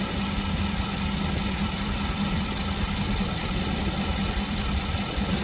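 A vehicle engine idling: a steady low drone with a constant hum held at one pitch, over an even background hiss.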